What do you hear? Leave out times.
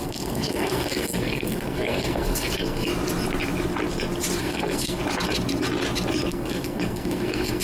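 A person chewing a chicken quesadilla with the mouth close to the microphone, with scattered soft crunches and wet mouth clicks over a faint steady hum.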